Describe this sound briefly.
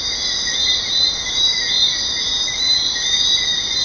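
Steady night-time chorus of crickets and other insects: dense, finely pulsing trilling layered at several high pitches, unbroken throughout.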